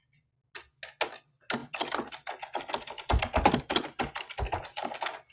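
Typing on a computer keyboard: a few separate key presses, then a quick, steady run of keystrokes for about three and a half seconds that stops shortly before the end.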